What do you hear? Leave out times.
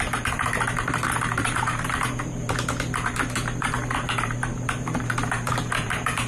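Continuous typing on an Epomaker AK61 60% mechanical keyboard fitted with optical brown switches: a dense, steady stream of key clacks with a few brief pauses.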